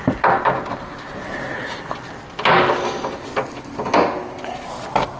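Several sharp knocks and clanks at irregular intervals, the two loudest, about two and a half and three and a half seconds in, ringing briefly.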